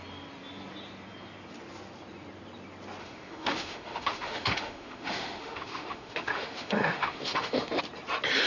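Brittany Spaniel jumping and snapping at a bumblebee: from about three and a half seconds in, an irregular run of sharp jaw snaps and short breathy huffs that gets busier near the end. A bumblebee's faint buzz comes before it.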